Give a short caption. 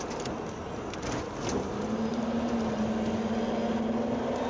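Nissan Skyline R33 GTR's twin-turbo straight-six heard from inside the cabin under hard track driving.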